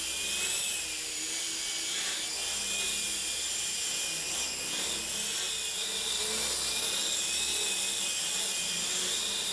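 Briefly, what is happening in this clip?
Hirobo Quark micro electric RC helicopter in flight: a steady high-pitched motor and rotor whine that rises and falls slightly in pitch as it is flown about. Its rotor blades are repaired with five-minute epoxy.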